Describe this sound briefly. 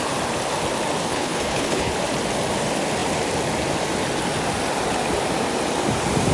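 Steady rushing of a shallow creek running over rocks and rapids.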